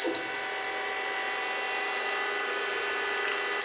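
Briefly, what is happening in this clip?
KIA CNC turning center running with a steady machine whine made of several held tones.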